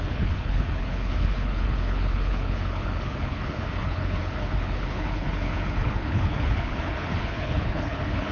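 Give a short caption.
Steady rumble of street traffic.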